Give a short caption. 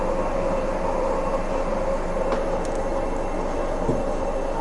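Steady machine hum with a faint steady tone, from the equipment in a CT scanner room. A few faint clicks come from the contrast bottle and power-injector syringe being handled.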